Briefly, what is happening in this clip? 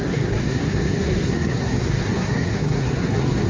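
Komatsu long-reach excavator's diesel engine running steadily under digging load, with a constant low hum.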